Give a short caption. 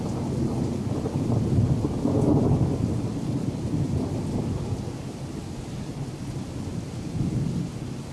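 Thunder rumbling over steady rain.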